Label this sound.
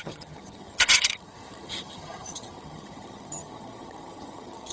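handling clatter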